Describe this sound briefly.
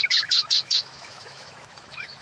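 Female white-rumped shama (murai batu) calling.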